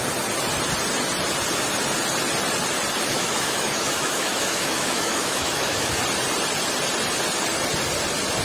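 Waterfall: water dropping in thin streams down a rock face into a pool, a steady, even rushing hiss.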